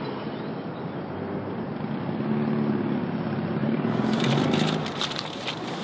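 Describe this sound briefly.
Steady low rumble inside a car.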